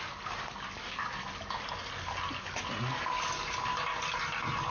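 Wort trickling and splashing from a cloth filter bag into an aluminium brew pot as the grain is sparged (the run-off stage of brewing), getting a little louder about three seconds in.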